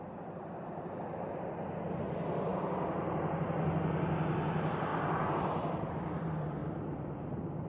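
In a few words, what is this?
vehicle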